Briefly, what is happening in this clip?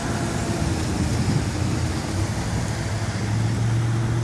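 Diesel engine of a white UD cab-over box truck accelerating past at close range, its engine pitch rising.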